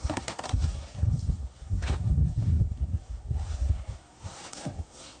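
Courgette plant leaves and stems rustling as a courgette is tugged off the plant, with a few short sharp rustles, over irregular low rumbling from wind on the microphone.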